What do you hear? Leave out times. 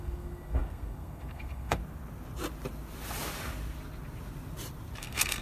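A hand moving about inside a plastic-bottle bird trap: the thin plastic crackles and scrapes, with scattered sharp clicks from the plastic and the seeds.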